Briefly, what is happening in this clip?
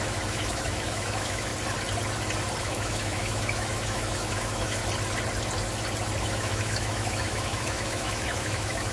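Aquarium water trickling steadily, with a low steady hum underneath.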